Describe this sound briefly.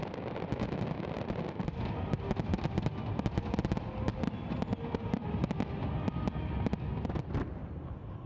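Fireworks display.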